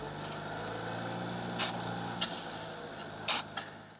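Shovels scraping and scooping into sand, a few short sharp scrapes, over the steady low hum of an engine running.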